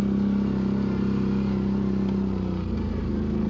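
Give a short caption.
CFMoto CForce ATV engine running steadily as the quad climbs a rough dirt track at low speed.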